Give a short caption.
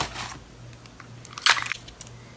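Fingers picking at the plastic wrapping on a small item: scattered crinkles and clicks.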